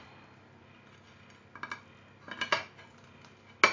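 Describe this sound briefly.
A metal blade cutting through a crisp, flaky almond-topped msemen on a ceramic plate: crunching with clinks and scrapes of metal on the plate.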